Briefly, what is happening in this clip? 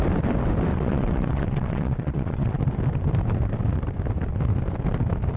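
Wind buffeting the microphone over the rush of a boat running across open water.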